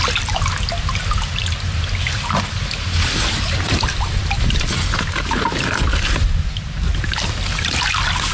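Shallow water trickling and splashing, with scattered small clicks and crackles throughout.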